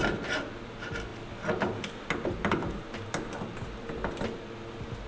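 Loose steel steering linkage clinking and knocking as a 1972 Datsun 510's center link is worked onto the idler arm, the loosely assembled, floppy parts rattling against each other in irregular clicks, with one sharper knock near the end.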